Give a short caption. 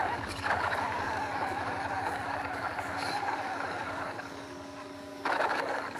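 Whirring from an electric RC monster truck's motor and drivetrain, picked up by the camera mounted on the truck. It starts and stops abruptly in spurts over a steady electrical hum.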